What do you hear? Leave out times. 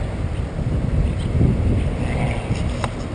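Wind buffeting the microphone in uneven gusts.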